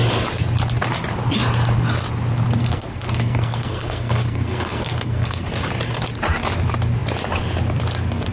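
Irregular crackling and rustling clicks over a steady low rumble: handling noise from a handheld camera carried by someone walking along a path.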